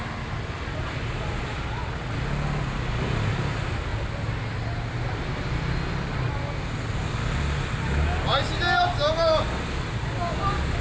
Zhonghua St., Luzhou Dist. - Traditional Market
walking in the Traditional Market, Binaural recordings, Sony PCM D50 + Soundman OKM II